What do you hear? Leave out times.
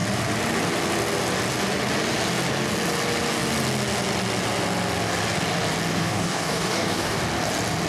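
Several demolition derby car engines revving hard at once, their pitches rising and falling over one another without a break, as the cars push against each other with tyres spinning in the mud.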